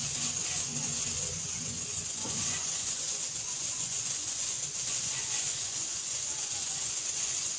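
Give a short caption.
Steady high-pitched hiss with a faint low hum underneath, unchanging throughout.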